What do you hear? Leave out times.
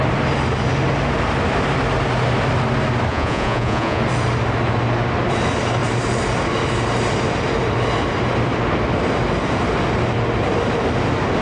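Class 66 diesel locomotive passing with a freight train of covered hopper wagons.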